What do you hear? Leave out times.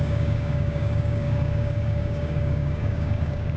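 John Deere 9520 four-wheel-drive tractor's diesel engine running steadily under load while it pulls a grain chaser bin. It is first heard as a deep rumble.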